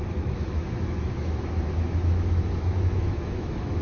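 Ineos Grenadier heard from inside the cabin, its engine and drivetrain giving a steady low rumble as it crawls in low range, held in first gear in manual mode.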